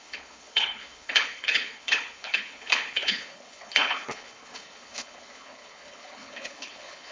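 A series of sharp clicks, about two or three a second, while the speed-setting control of a closed-loop motor controller is turned up. They stop about four seconds in, leaving the steady hum of the motor-driven disc spinning faster.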